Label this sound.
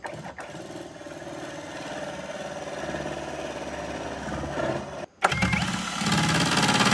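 motor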